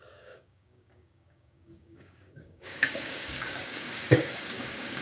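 Bathroom sink faucet turned on about halfway through, water running steadily into the basin, with two short sharp sounds over it. The first half is quiet apart from a few faint sounds.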